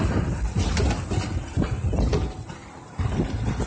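Water flume ride boat running along its water channel: a steady rush of water and air noise on the microphone, dipping briefly about two and a half seconds in.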